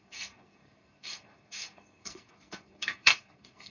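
Small hand-pumped spray bottle of shimmer mist spritzing onto card stock: three short hissing sprays in the first two seconds, then a few shorter, sharper sounds near the end, the last the loudest.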